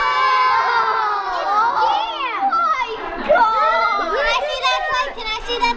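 A group of young children talking and exclaiming over one another, several high voices overlapping.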